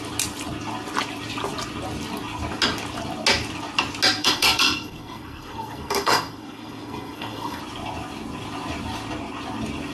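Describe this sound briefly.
A metal utensil clinking and scraping against a metal pot as meat pieces in broth are stirred, with some sloshing of liquid. The knocks come at irregular intervals.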